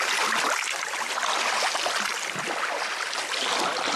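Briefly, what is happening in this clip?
Kayak paddles dipping and splashing in river water, with many small splashes and drips off the blades.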